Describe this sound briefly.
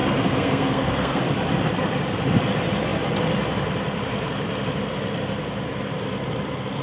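Engine of an old river passenger ferry running steadily with a low drone as the boat pulls away from the jetty, slowly fading as it moves off.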